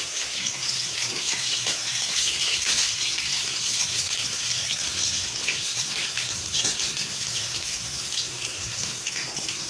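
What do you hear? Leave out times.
Fish pieces shallow-frying in oil in a cast-iron tawa.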